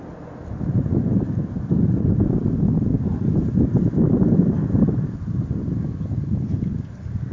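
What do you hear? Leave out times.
Wind buffeting the microphone in gusts.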